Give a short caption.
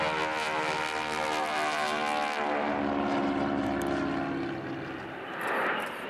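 Low aircraft flybys in succession. First a twin-engine propeller plane, a Lockheed Model 10 Electra, passes with its engine note falling in pitch. After a break, jets pass in a rushing flyby with a high whine that slowly drops.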